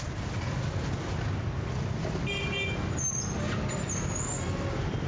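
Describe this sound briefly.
Steady low rumble of busy street traffic.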